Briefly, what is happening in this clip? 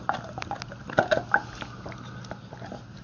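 Pit bull gnawing a lamb bone: a long run of irregular crunches and clicks of teeth on bone.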